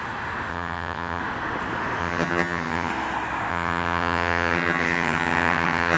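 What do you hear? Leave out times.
Cars passing on a two-lane road.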